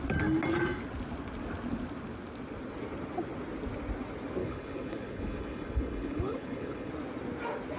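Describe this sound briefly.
Cutlets and vegetables simmering in a kazan over a wood fire: a steady, watery hiss.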